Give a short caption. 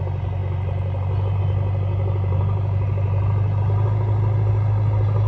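JCB backhoe loader's diesel engine running steadily under load as the front bucket pushes soil.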